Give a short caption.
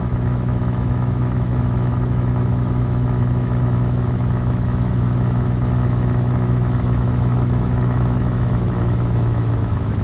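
Icon A5 amphibian's Rotax 912 four-cylinder engine and pusher propeller droning steadily, heard from inside the cockpit on the approach.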